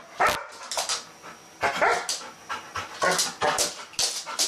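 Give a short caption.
Golden retriever barking excitedly in short, repeated bursts, again and again throughout, worked up by a bristlenose catfish it wants to play with.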